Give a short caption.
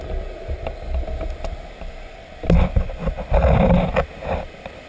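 Dull knocks and scrapes picked up underwater as the camera bumps along a sunken boat's hull.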